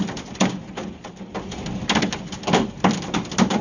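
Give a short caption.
Hailstones pelting the office window and the building, heard from inside behind the glass.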